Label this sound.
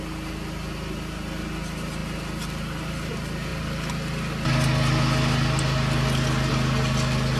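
machine hum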